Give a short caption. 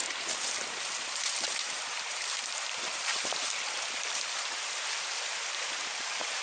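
Fast mountain stream rushing over rocks.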